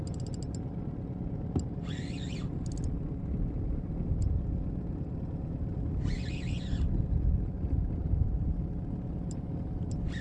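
Spinning reel's drag giving out line in short buzzes, four times a few seconds apart, as a large catfish pulls against the rod, over a steady low rumble.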